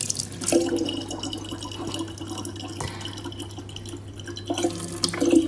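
Thin stream of water from a kitchen faucet trickling into the neck of a large plastic water bottle.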